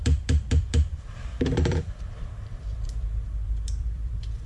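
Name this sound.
hammer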